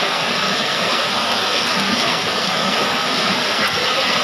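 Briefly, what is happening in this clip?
Steady rushing of flowing river water, an even noise with no distinct splashes or knocks.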